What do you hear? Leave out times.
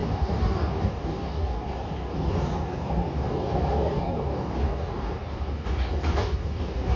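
Hankyu Takarazuka Line electric train running between stations, heard from inside the car: a steady rumble of wheels on rails.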